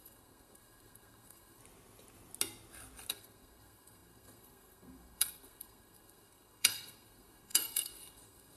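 A metal spoon clinking and scraping against a ceramic plate while breaking apart fried fish, several sharp clinks from about two seconds in, the loudest near the end.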